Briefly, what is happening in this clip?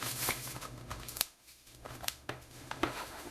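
Plastic shrink wrap being torn and peeled off a Blu-ray case and crumpled in the hands, a dense crinkling with sharp crackles.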